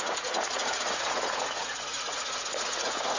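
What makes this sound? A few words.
truck engine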